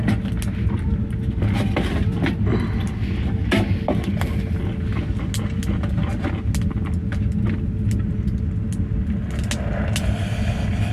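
Clicks and knocks of a metal coffee percolator being handled on a small wood stove, over a steady low rumble. About nine and a half seconds in, coffee pours from the percolator into a metal cup.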